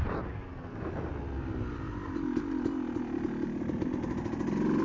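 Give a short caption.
Dirt bike engine running under way, its pitch rising and falling again and again as the throttle is opened and closed.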